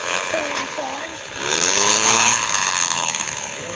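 Paramotor's small engine running, revving up about one and a half seconds in, holding for about a second, then easing back as the pilot throttles during the landing approach.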